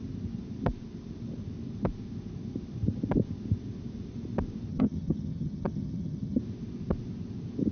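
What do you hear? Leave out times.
Korotkoff sounds heard through a stethoscope while the blood-pressure cuff deflates.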